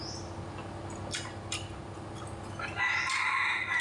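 A loud, steady pitched call about a second long near the end, after a couple of light clicks of a spoon and chopsticks against the dishes.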